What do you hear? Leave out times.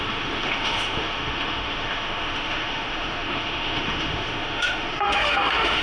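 Spices and paste frying with a steady sizzle in hot oil in an aluminium kadai.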